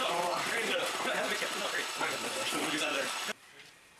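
Loud mechanical rattling noise with voices talking over it, which cuts off abruptly about three and a half seconds in.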